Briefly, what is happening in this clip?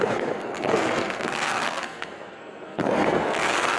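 A 100-shot, 25 mm consumer firework cake (Encore) firing.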